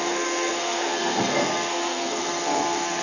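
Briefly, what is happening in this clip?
iRobot Roomba 780 robot vacuum running in spot-cleaning mode as it spirals over a woven floor mat: an even whirr of its suction fan and brushes with a steady hum.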